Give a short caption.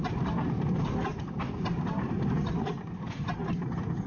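Large old Samson vertical single-cylinder stationary gas engine running, a rapid, even clicking over a steady low hum.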